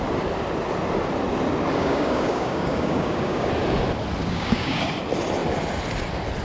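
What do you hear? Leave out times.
Surf breaking and washing against rocks, with wind buffeting the microphone. The sound fades a little.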